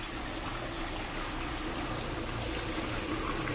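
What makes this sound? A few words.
pouring fuel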